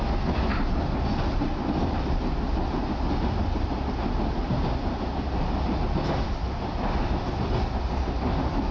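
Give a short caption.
Electric local train running at speed, heard from inside the passenger car: a steady rumble of wheels on track, with the clickety-clack of the wheels passing over rail joints.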